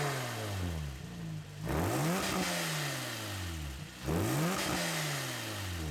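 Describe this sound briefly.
Porsche 996 Carrera flat-six with an iPE aftermarket exhaust (headers, cat pipes, valved muffler) being free-revved in repeated throttle blips.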